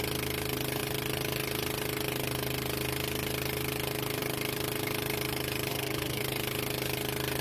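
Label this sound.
boat engine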